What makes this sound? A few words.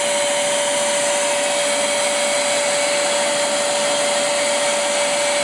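vacuum cleaner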